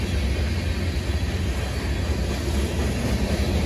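Freight cars of a long mixed manifest train rolling slowly past, a steady low rumble of steel wheels on rail.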